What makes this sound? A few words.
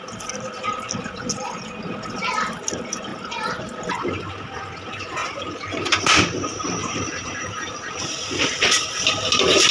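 running water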